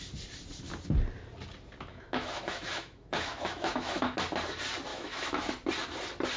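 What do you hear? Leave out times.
Chalk rubbed back and forth over a chalkboard in rapid scratchy strokes, with a few brief pauses.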